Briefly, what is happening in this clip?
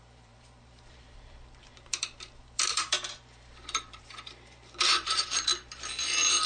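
Metallic clicks and clinks as a 16 mm ball screw is handled in and out of its ball nut by hand.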